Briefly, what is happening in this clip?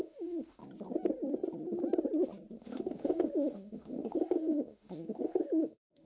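Domestic pigeons cooing.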